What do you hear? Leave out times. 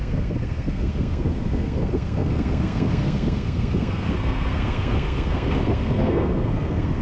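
Heavy wind buffeting the microphone, a dense low rumble that runs on without a break.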